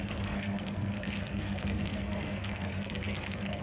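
Semolina pancake batter sizzling with fine, steady crackling on a hot non-stick tawa, over a steady low hum.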